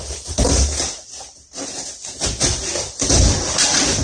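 Large cardboard shipping box being cut and pulled open by hand: scraping and tearing of cardboard, with a few sharp knocks, one a little under a second in and two more near the end.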